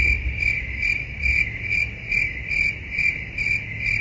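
Cricket chirping in a steady, even rhythm of about two chirps a second.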